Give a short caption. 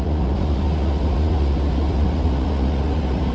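Single-engine Cessna's piston engine and propeller droning steadily, heard from inside the cabin.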